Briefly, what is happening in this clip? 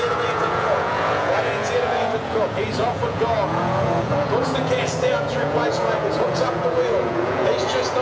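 Speedway saloon car engines revving hard on a dirt oval, pitch rising and falling as the cars race through the straights and corners, with scattered short clicks.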